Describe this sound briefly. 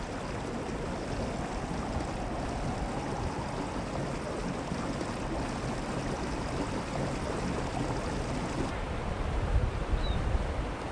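A river rushing steadily.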